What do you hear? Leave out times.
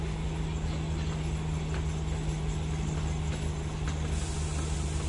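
Narrow-gauge train running along the line: a steady low engine drone over the constant rumble of the moving coaches.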